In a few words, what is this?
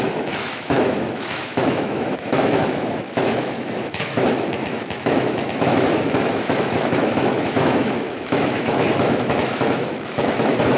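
fireworks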